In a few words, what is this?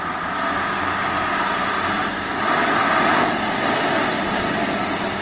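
truck engine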